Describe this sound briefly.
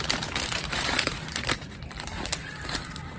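Plastic candy packaging crinkling and crackling irregularly as items are pushed and shifted in a packed basket.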